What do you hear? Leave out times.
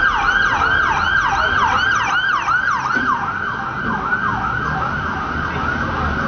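Emergency vehicle siren in a fast yelp.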